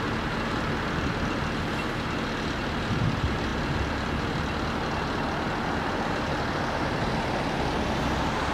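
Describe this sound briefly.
Road traffic: a steady hum of car tyres and engines.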